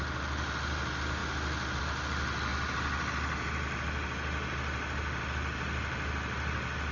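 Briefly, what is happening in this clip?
Diesel engine of a standing express train idling steadily: an even low hum with a steady higher whine over it.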